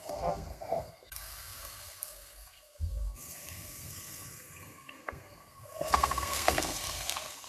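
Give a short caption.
Onions and tomato paste sizzling in a pot while a wooden spoon stirs and scrapes them, with a steady frying hiss.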